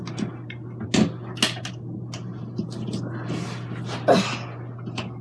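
Scattered small clicks and rustles of objects being handled, over a steady low hum.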